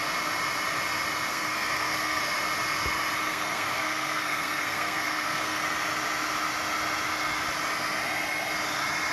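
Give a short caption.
Electric heat gun running steadily, blowing hot air to shrink heat-shrink tubing over soldered wire joints.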